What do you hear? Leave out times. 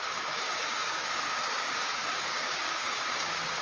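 Heavy rain pouring onto a paved street and roofs: a loud, steady hiss.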